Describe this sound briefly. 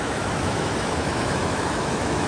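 Steady rushing noise of sea surf and wind at the shore, with no breaks.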